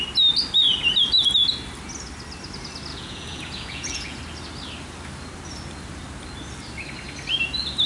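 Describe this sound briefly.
Songbirds singing in four spells of quick chirped and warbled phrases.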